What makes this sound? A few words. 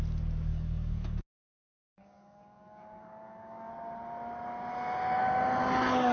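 sports car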